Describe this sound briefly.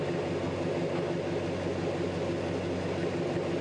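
2013 Camaro SS 6.2-litre V8 idling steadily through a muffler-delete exhaust with the resonators still on, heard from behind the car in a garage.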